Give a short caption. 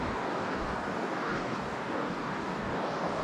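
River current rushing over rocks, a steady even wash.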